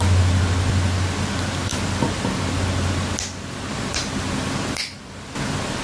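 Four sharp clicks, each a short isolated snap, spaced roughly a second apart, over a faint low hum that stops about halfway through; the sound drops out briefly right after the last click.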